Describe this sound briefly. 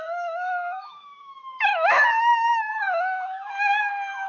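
A whippet–greyhound mix dog howling along with a police siren: about eight long, wavering howls with short breaks between them, loudest of all, over the siren's wail rising and falling slowly in pitch.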